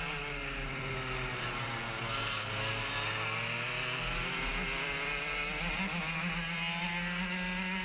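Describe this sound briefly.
Racing kart engine heard close up from the onboard camera, its pitch climbing as it accelerates down the straights and dropping sharply as the driver lifts for corners, several times over. A steady hiss runs underneath.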